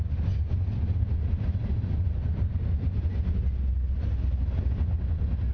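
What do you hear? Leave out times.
Freight train cars rolling past: a steady rumble and rattle of steel wheels on the rails, with faint clicks from the wheels.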